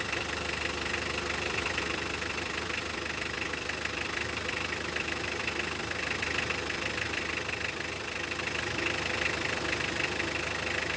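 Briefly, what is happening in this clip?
Diesel engine idling steadily, heard close to the exhaust pipe from under the vehicle, with a crack at the catalytic converter/resonator freshly sealed with exhaust cement: no smoke or leak, and a smoother sound.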